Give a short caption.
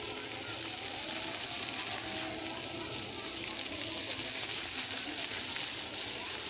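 Water jets of a plaza floor fountain spraying and splashing down onto wet tiles: a steady, loud, hissing spray. Faint voices of onlookers sit underneath.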